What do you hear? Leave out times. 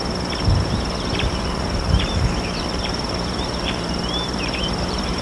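Savanna ambience: an insect trilling steadily at a high pitch.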